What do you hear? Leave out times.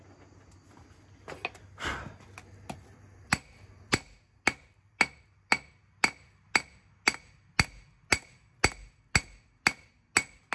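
Hand hammer striking hot leaf-spring steel on an anvil while a knife blade is forged.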